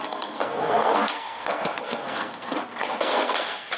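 Skateboard wheels rolling on concrete, a steady rumbling hiss with a few sharp clicks.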